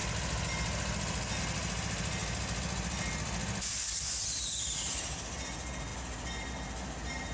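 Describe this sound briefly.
Norfolk Southern GE Dash 9-40CW locomotive's 16-cylinder diesel engine rumbling as the light engine rolls slowly past and away.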